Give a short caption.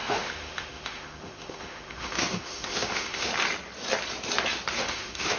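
Large kitchen knife sawing into a durian's spiky husk.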